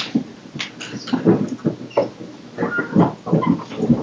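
A run of short, irregular knocks, bumps and rustles close to the microphone, from objects being handled and moved at the lectern.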